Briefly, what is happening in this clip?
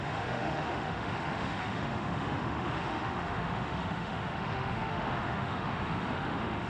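Jet engines of a Boeing 777 freighter (GE90 turbofans) landing. The sound grows louder on approach.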